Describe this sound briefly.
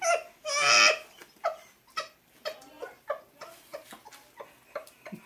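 A woman laughing.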